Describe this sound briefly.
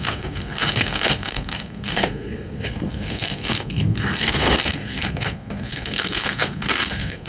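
Thin clear plastic brush sleeves crinkling and crackling as they are handled in rubber-gloved fingers, in irregular bursts.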